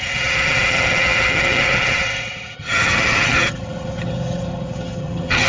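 Hydraulic pole saw's 12-inch chainsaw head running in bursts as it cuts a tree branch: a long run of about two and a half seconds, a short one after a second's gap, and another near the end. Between the bursts, a lower steady hum from the boat's engine driving the hydraulics.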